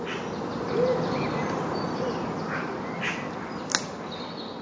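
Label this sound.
ambience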